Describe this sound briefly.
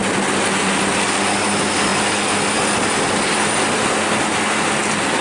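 Steady vehicle driving noise: an even rush of road and wind noise with a low, steady engine hum.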